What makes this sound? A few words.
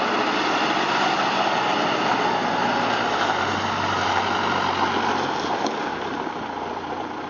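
backhoe engine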